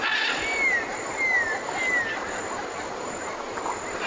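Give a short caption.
Forest birdsong: assorted short bird chirps and downward-slurred calls over a steady background hiss.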